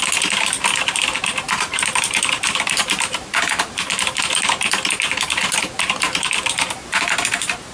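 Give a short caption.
Fast typing on a Befriend iMagic G-MASTER Custom LED mechanical keyboard with clicky blue switches: a dense stream of sharp key clicks with a few brief pauses.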